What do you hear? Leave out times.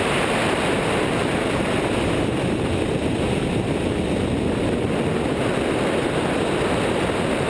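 Steady rush of wind on a wing-mounted microphone over the drone of an Airborne XT Tundra ultralight trike's engine and propeller in level flight.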